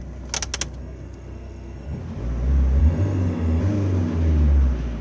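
Small car's engine heard from inside the cabin, revving up about two seconds in and held high for a few seconds before easing off near the end. A few sharp clicks come just before, about half a second in.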